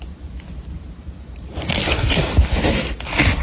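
Crinkling rustle of a plastic-covered diamond-painting canvas being handled, in a few short bursts in the second half.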